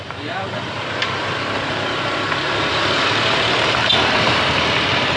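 Honda motorbike running at low speed on a ride, its engine hum under wind and tyre noise that grows steadily louder as it picks up speed. A single brief click sounds about three and a half seconds in.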